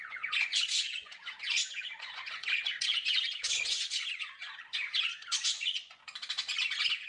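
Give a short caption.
Pet budgerigars chirping and squawking without pause, a dense run of quick, high chirps.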